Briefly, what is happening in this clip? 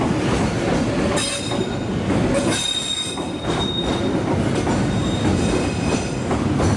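Freight train arriving slowly, a steady rumble of wheels on rail with some clickety-clack, its wheels squealing again and again in high shrill stretches.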